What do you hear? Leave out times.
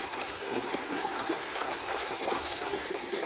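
Shallow rocky creek trickling steadily over stones, with a few faint clicks now and then.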